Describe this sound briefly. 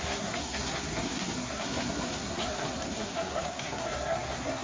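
Miniature live-steam locomotive and its ride-on carriages running past on the track: a steady hiss of steam with many light clicks of the wheels on the rails.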